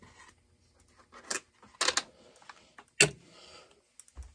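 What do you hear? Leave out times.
Hand tools and parts clicking and knocking against a Farmertec MS660 chainsaw as it is taken apart: irregular clicks and knocks.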